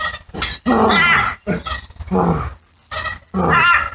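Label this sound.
human voice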